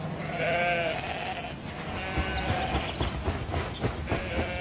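A flock of sheep bleating, several calls overlapping and repeating, with scattered soft knocks in the second half.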